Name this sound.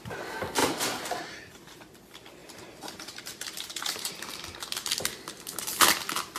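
card packs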